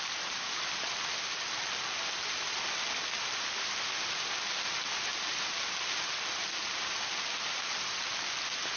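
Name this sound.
rain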